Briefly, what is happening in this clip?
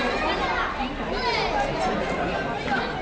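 A crowd of children and adults chattering and calling out, with high children's voices over a general murmur.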